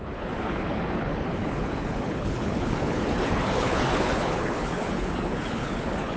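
Ocean surf: the broad rush of a wave that builds, holds, and fades away near the end.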